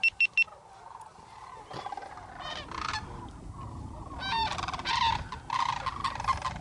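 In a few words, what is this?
sandhill crane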